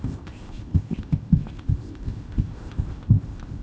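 Marker writing on a whiteboard: a string of short, irregular taps, a few a second, as each stroke meets the board.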